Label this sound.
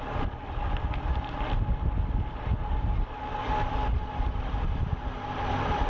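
e-bike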